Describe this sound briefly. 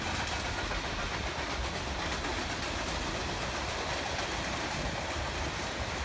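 Freight train passing: the lead Norfolk Southern SD70ACU locomotive's air horn sounds a blast, breaks off briefly.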